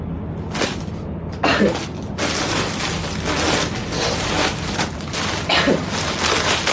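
Clear plastic garment bag rustling and crinkling as it is handled and opened. The sound starts about two seconds in and is loudest near the end.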